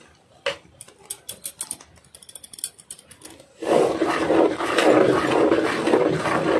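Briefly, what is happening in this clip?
Electric kitchen mixer grinder running, grinding peanuts and other dry ingredients.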